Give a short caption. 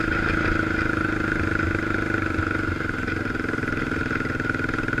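A 1986 Honda FourTrax 350 ATV's single-cylinder four-stroke engine running steadily at cruising speed.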